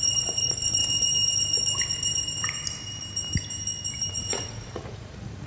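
A bell ringing steadily, a high clear ring with several overtones, for about five seconds before it fades out, with a few soft clicks and one dull knock.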